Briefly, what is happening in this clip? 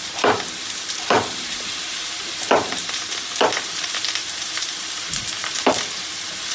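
Kitchen knife cutting king oyster mushrooms on a plastic cutting board: a dozen or so sharp knocks of the blade hitting the board, irregularly spaced, with a few softer scuffles as cut pieces are handled and dropped into a pan.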